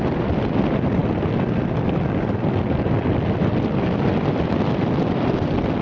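Wind rushing steadily over the microphone of a camera carried in flight on a paraglider.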